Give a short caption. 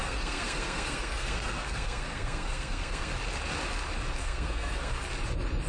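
Steady hiss and rumble inside a car driving in heavy rain: rain on the windscreen and tyres on the wet road.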